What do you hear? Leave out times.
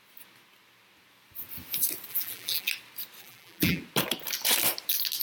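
Foil wrapper of a football trading-card pack being torn open and crinkled in the hands.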